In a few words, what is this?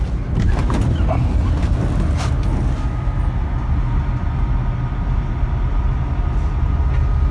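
vehicle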